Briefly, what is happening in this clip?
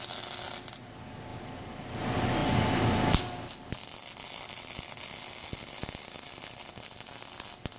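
A robotic welder welds rebar to a steel bearing plate.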